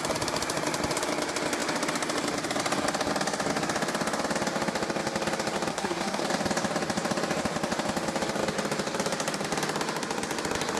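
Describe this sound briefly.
Antique Eclipse Wasp model 700 gasoline chainsaw engine running very loudly and without a break.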